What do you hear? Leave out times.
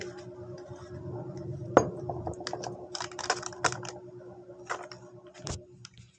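Irregular clicks and knocks from close handling, two of them sharper and louder, over a steady low hum.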